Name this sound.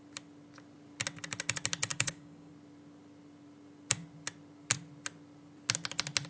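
keyboard switches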